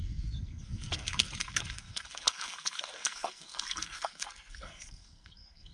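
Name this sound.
water splash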